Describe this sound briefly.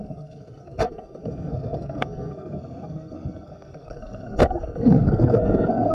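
Water heard underwater through a camera's waterproof housing: a muffled rumbling and gurgling of moving water and bubbles.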